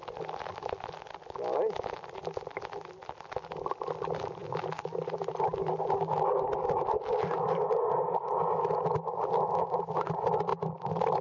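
River water heard through a submerged camera: a steady muffled rush with many small clicks and taps throughout.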